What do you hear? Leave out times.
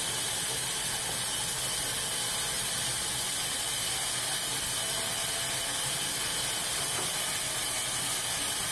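Horizontal band sawmill running, its blade cutting lengthwise through a log. It makes a loud, steady, high hiss with no breaks.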